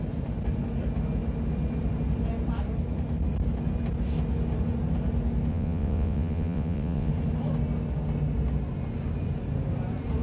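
Mercedes-Benz O-500U Bluetec 5 city bus diesel engine running at a steady speed, with a low, even drone that neither rises nor falls.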